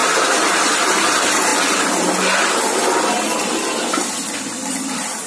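Belt-driven HTP high-pressure spray pump running, its gun jetting water into a plastic bucket: a steady hissing gush over the pump's low hum.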